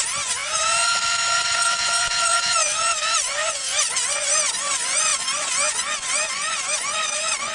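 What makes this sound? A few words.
electric planer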